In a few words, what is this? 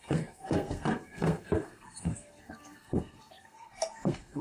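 footsteps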